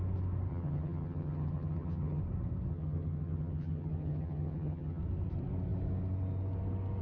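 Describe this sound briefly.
Supercharged fourth-generation Toyota Camry cruising at highway speed, heard from inside the cabin: a steady, loud engine drone mixed with road noise.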